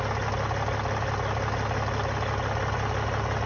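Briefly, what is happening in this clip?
Caterpillar C13 ACERT inline-six diesel engine, out of its 980K wheel loader, idling steadily just after starting.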